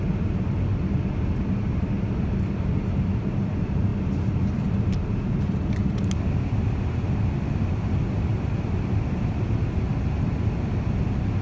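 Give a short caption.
Steady low rumble of a Boeing 787-9's cabin in cruise, the engine and airflow noise heard from a seat inside.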